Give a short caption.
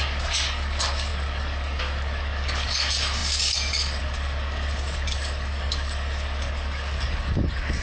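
Heavy diesel truck engine idling as a steady low rumble, with scattered clinks and short hisses.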